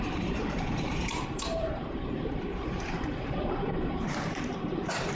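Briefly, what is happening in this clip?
25 kg bag packing machine running with a steady mechanical drone.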